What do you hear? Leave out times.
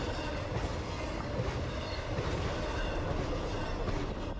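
Double-stack intermodal freight cars rolling past at steady speed: a continuous rumble of steel wheels on rail, with the clickety-clack of wheels over the rail joints.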